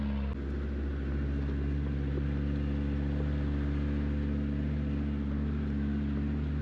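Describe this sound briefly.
Land Rover Discovery 2 Td5 five-cylinder turbodiesel on the move.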